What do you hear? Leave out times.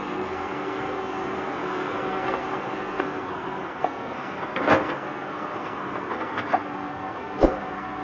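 JCB 3DX backhoe loader's diesel engine running steadily while the backhoe digs and dumps soil.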